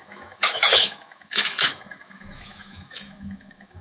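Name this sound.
object handling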